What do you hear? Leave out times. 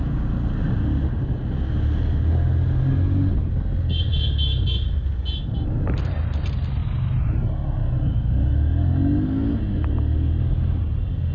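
Honda X-Blade's single-cylinder engine running at low road speed, heard from the rider's seat.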